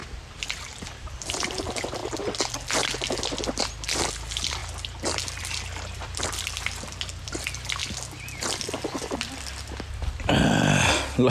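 Water running from an outdoor tap onto a hand and splashing onto wet ground, with irregular splashes and drips. A loud voice comes in near the end.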